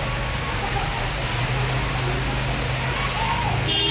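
Heavy torrent of water pouring down a wall onto a flooded walkway, a steady rushing. Near the end a vehicle horn sounds briefly.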